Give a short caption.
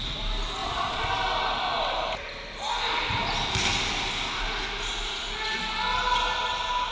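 Futsal ball kicked and bouncing on a hard indoor court, a scatter of sharp thuds, over players and spectators shouting in the sports hall.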